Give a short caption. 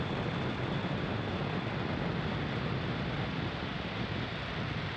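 Falcon 9 first stage's nine Merlin 1D engines during the early climb after liftoff.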